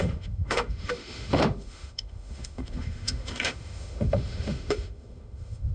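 Irregular sharp clicks and knocks of a cast-iron exhaust manifold and turbocharger being handled and lowered into a VW Crafter's engine bay, about ten in all, over a low steady rumble.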